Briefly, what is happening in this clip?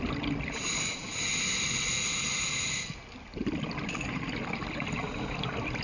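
Scuba diver breathing through a regulator underwater.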